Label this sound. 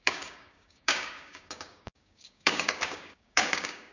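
plastic toy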